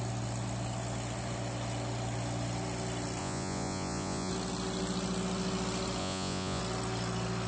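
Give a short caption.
1947 Farmall H's four-cylinder engine running steadily under load as the tractor works through deep mud carrying a round hay bale on its front-end loader.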